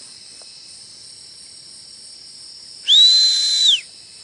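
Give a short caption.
Crickets and other night insects trilling steadily, broken by loud high whistles.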